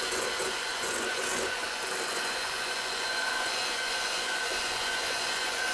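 Electric hand mixer running steadily, its beaters whipping egg whites and sugar in a stainless steel bowl, a steady motor whine over the whisking noise. The whites are still being beaten toward stiff peaks. A brief louder sound comes near the end.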